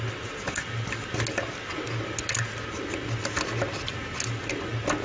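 Light metallic clicks and taps from a bobbin case being fitted into the shuttle of a Singer 191D-30C industrial sewing machine, irregular, about eight over a few seconds, several of them close together near the end, over a faint low hum.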